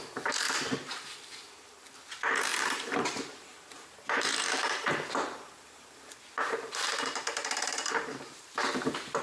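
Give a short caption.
Ratchet wrench clicking in repeated short strokes, with pauses between runs, as it turns the threaded press tool that draws a new front wheel bearing little by little into the hub.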